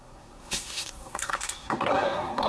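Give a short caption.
Metal tri-clamp clinking and rattling as it is handled and fitted around the joint between the still's column and boiler.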